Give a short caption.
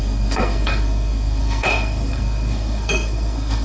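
A metal fork clinking against a ceramic serving platter as it pulls tender lamb shank meat off the bone: five separate clicks.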